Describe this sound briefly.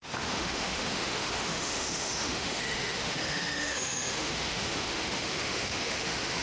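A small mountain stream running over rocks, a steady wash of water.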